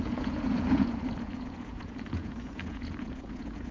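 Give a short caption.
Bicycle rolling over a gravel road: a steady rumble from the tyres and wind on the microphone, with scattered sharp rattles and clicks over bumps.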